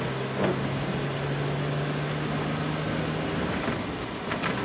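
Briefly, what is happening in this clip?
A 1997 Geo Metro's 1.0-litre three-cylinder engine running under way, heard from inside the cabin over tyre and rain noise. Its note rises and steps down a few times as the car picks up speed. The engine is running much smoother since its fuel injector was replaced.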